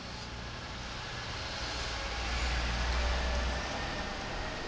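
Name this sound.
eating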